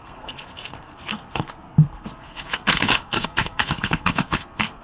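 A deck of tarot cards being shuffled by hand: quick papery flicks and slaps of the cards, sparse at first and coming thick and fast in the second half.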